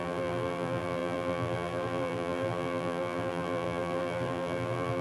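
Steady whir of server cooling fans, with several constant whining tones over the hiss.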